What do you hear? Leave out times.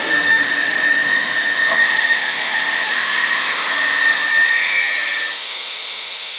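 FS E464 electric locomotive and its passenger coaches rolling slowly past while braking into a station, with a steady high-pitched squeal from the wheels.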